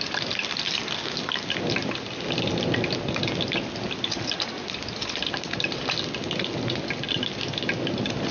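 Beer-battered whiting fillets deep-frying in a pan of hot oil: a steady sizzle with frequent sharp crackles and pops.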